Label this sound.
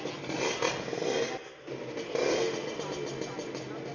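motorcycle engine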